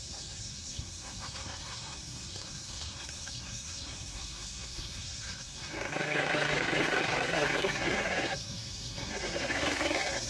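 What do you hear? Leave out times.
Electric motor and gear drivetrain of an RC scale crawler truck whirring as it drives, in two spells.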